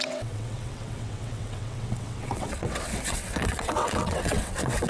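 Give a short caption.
Hard plastic engine-bay parts being worked loose by hand.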